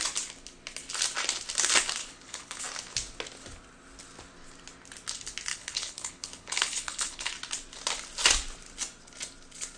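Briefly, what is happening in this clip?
Trading-card pack wrappers being torn open and crinkled by hand, an irregular run of crackling and rustling that goes on throughout.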